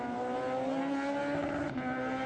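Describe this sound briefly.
Rally car engines at high revs.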